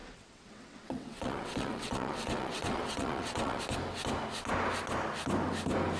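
Plastic dead-blow mallet tapping the steel cross pin into a Dana 30 differential carrier, driving it through the spider gears. After a short pause it settles into a steady run of sharp taps, about three a second.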